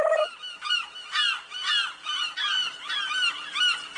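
A steady horn-like note that cuts off about half a second in, followed by a run of short bird-like chirping calls, about four a second.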